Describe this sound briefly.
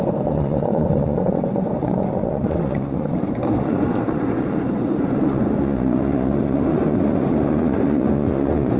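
Wheels of a Buggy Rollin wheel suit rolling on asphalt down a mountain road, with wind rushing over the microphone.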